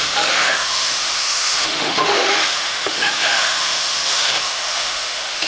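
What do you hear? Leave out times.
Food sizzling in hot oil in a pan while a spoon or ladle stirs it, with repeated scraping strokes against the pan.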